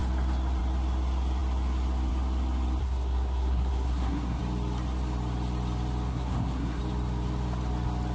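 Branson 2505H compact tractor's diesel engine running steadily while its backhoe attachment digs. The engine note shifts about halfway through.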